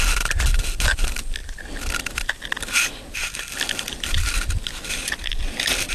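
Scraping and rustling with scattered short clicks as gloved hands handle a small fish and work a lure's hook out of its mouth, over a steady low rumble.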